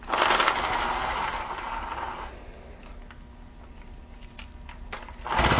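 Impact tool running in two bursts while backing out the bolts of the solenoid lock plate on an automatic transmission's valve body: a burst of about two seconds soon after the start, and a shorter one near the end.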